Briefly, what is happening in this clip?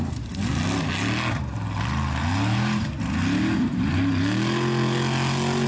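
Formula Offroad buggy's engine revving hard, its pitch rising and falling again and again as the throttle is worked while it climbs loose sand and gravel slopes.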